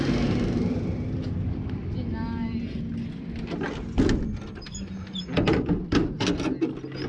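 Enclosed trailer's rear ramp door being pulled shut and latched: a series of sharp metal clanks and latch clicks in the second half, over a steady engine hum.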